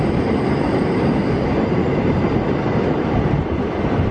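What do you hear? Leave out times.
Empty open-top freight wagons rolling past on a curved, uphill track.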